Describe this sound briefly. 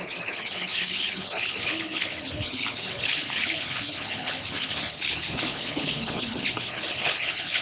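A steady stream of water from a hose splashing and hissing against a motorcycle's mudguard, engine and frame as it is washed down.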